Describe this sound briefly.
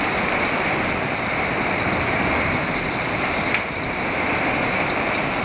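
Heavy rain falling steadily on a wooden deck, plastic buckets and plant pots: a loud, even hiss.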